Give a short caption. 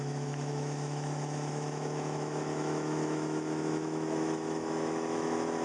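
Motorboat engine pulling a tube rider.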